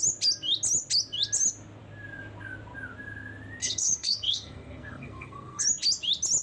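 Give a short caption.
Caged cinereous tit singing.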